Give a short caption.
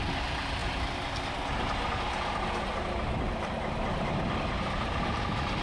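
Diesel truck engine idling steadily close by.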